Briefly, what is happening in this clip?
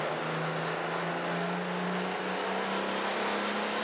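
Pro Stock pulling tractor's turbocharged diesel engine running loud at heavy throttle.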